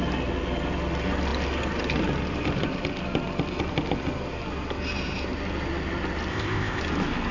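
Scale RC crawler truck driving slowly over forest litter: a steady low hum from its drivetrain, with a run of sharp crackles from its tyres snapping twigs about halfway through.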